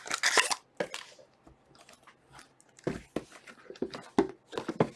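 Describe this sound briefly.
Plastic wrapping being torn and crinkled off sealed trading-card boxes, in repeated bursts with knocks and scrapes as the boxes are handled.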